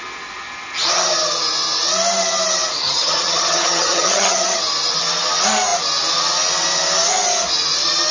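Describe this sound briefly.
A JDRC JD-20S toy quadcopter's motors and propellers whine at low speed on the floor.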